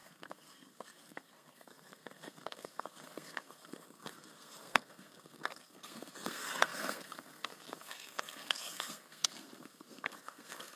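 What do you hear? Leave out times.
Ice hockey skates scraping and carving across outdoor rink ice.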